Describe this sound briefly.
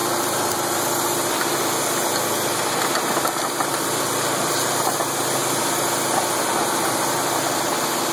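A motor running steadily with an even hum.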